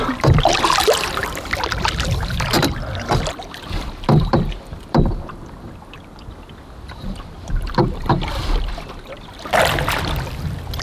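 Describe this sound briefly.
Canoe paddle strokes: the blade dipping and pulling through the water in irregular splashes and drips, with a few sharp knocks along the way and quiet gaps between strokes.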